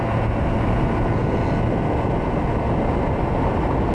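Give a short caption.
Derestricted Yamaha BW's scooter engine accelerating.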